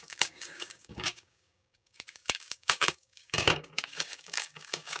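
Plastic wrapping being torn and crinkled open by hand, in irregular bursts of rips and crackles with a short pause about a second in.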